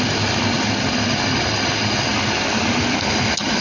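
Steady noise of a fish tub's aeration: air bubbling through the water, with the low hum of the pump. A single sharp click about three and a half seconds in.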